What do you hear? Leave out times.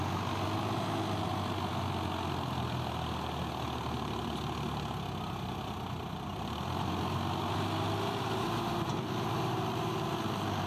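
Indo Farm 3048 tractor's diesel engine running steadily under load while pulling through mud.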